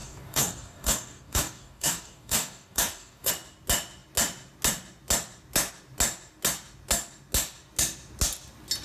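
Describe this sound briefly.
Hammer blows on the spine of a handmade knife, driving its edge through a half-inch steel bolt on an anvil.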